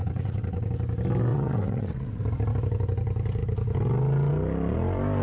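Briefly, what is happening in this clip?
An off-road UTV's engine revving up and falling back again and again under load as it works to climb a rock ledge. The pitch rises and falls in repeated surges.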